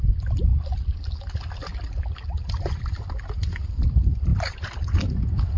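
Water splashing and sloshing in irregular bursts as a hooked brook trout is brought in at the surface, over a low wind rumble on the microphone.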